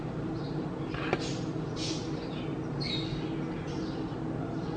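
Small bird chirping repeatedly, short high chirps that fall in pitch, over a faint steady hum, with a single sharp click a little over a second in.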